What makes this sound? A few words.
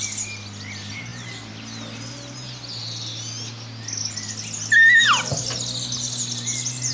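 birds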